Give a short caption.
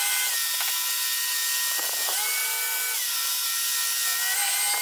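A sanding drum set into the bench running with a steady whine while a wooden chair leg is sanded against it. After a few cuts, an electric drill in a wooden drill-press stand spins up, winds down and bores holes in wood, its whine stepping down and back up several times.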